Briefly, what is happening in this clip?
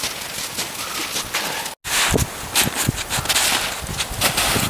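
Footsteps and forearm-crutch tips crunching on firm snow, as quiet irregular crunches and clicks.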